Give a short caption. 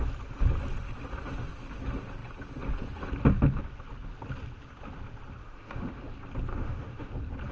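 Water rushing and splashing against a kayak's hull as it runs through a choppy riffle, over a steady low rumble.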